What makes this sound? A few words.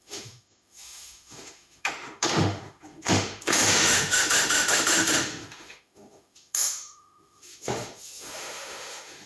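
impact driver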